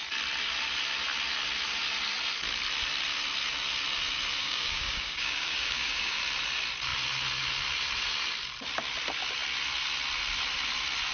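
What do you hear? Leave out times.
A ratchet wrench running almost without a break as it spins out the already-loosened bolts of a school bus's front hub seal housing, with short pauses between bolts.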